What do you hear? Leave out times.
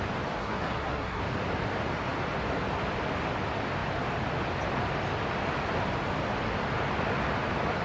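Steady, even rush of Senpiro Falls, a tall waterfall falling down a granite cliff.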